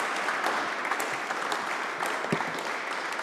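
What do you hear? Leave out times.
Audience applauding, the clapping slowly dying away.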